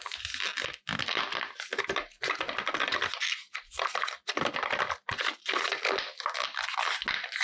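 Kinder Joy egg's foil wrapper being torn and crinkled, then its foil seal peeled off the plastic cup, in crackly bursts with short pauses between pulls.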